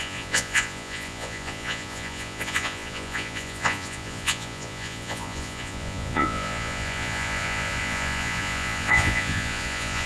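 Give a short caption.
Light clinks and taps of a wooden spoon against a small glass bowl as a soy-and-chili seasoning sauce is mixed.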